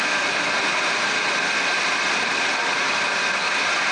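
A spinning amusement ride running steadily as its cars whirl around on their arms: an even mechanical rush with a faint steady whine over it.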